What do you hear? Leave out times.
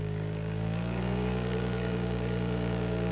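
Polaris RZR Turbo's turbocharged twin-cylinder engine held at high revs in a burnout, spinning the rear tires in place.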